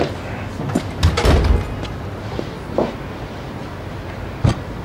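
A door shutting with a heavy thud about one and a half seconds in, among a few lighter knocks, and one sharp single knock near the end.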